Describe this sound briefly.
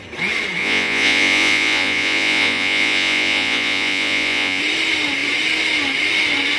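3D countertop blender's motor blending fruit, greens and water into a smoothie.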